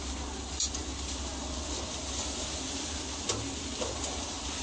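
One sharp click about half a second in and a couple of fainter clicks later, over a low steady hum.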